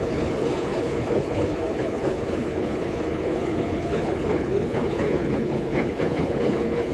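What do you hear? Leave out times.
Keikyu old 1000-series electric train running, heard from inside the car: a steady rumble of wheels on rail with clickety-clack from the rail joints and a faint steady motor hum.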